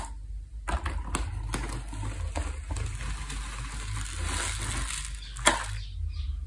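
3D-printed plastic clamshell grab bucket closing on fine grains and being lifted: a faint hiss of grains sliding and trickling, with small clicks of the plastic shells and linkage. A sharp click comes at the start and a louder one near the end.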